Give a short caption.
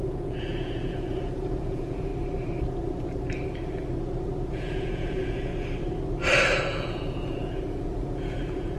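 Steady low rumble of a car's engine and road noise heard from inside the cabin while driving.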